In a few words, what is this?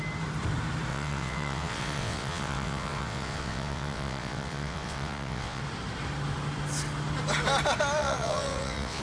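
car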